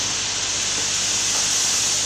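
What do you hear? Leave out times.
Train moving slowly past.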